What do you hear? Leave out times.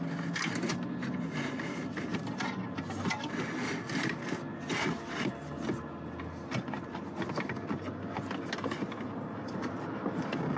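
Wiring and small plastic connectors clicking, tapping and rattling against the plastic of an open dashboard cavity as a cable is fed down behind the dash. The clicks are irregular, over a faint low hum.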